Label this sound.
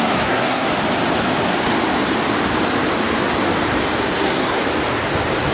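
floodwater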